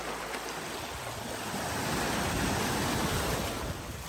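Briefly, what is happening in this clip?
Shallow seawater swishing and lapping close to the microphone.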